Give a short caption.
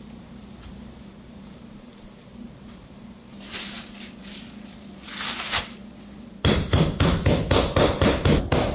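Raw pork slices handled and laid on a plastic cutting board, with light clicks and slaps over a steady kitchen hum.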